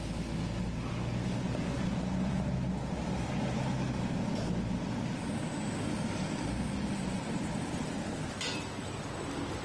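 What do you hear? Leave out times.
Machine-room-less traction elevator car travelling down its glass shaft, a steady low rumble.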